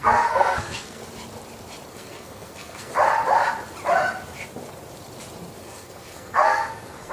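A dog barking in short, high-pitched yelps, about five in all, coming singly and in pairs.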